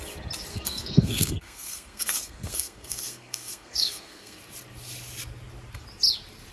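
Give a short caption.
Scraping and ticking of hand tools working lime mortar on stone.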